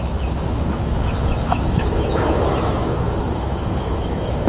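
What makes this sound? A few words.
insects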